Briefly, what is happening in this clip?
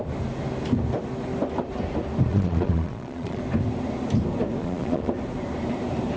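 Hankai Tramway streetcar running along its line, heard from inside the car: a steady running hum with wheels knocking over rail joints at irregular intervals.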